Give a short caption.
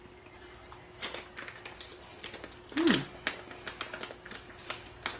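People chewing dried kiwi slices.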